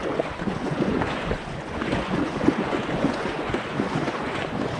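Double-bladed kayak paddle strokes, the blades dipping and splashing in pond water, with wind buffeting the microphone. The sound stops abruptly near the end.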